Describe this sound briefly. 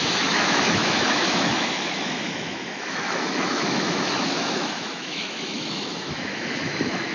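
Small waves breaking and washing up a sandy beach.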